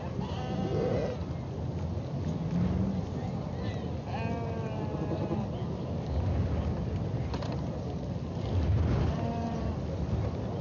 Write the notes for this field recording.
This is a recording of an individual lamb at the Voe Show in Shetland. There was a row of pens with Shetland sheep in them, and at the end of the row, a pen holding a pair of lambs. One of these young lambs was rather boisterous and had a lot to say for itself! I popped my little EDIROL R-09 down on the grass near the pen, hoping that it would catch less of the wind in this position, and left it for a while so that it could record the noisy lamb making its characterful bleats.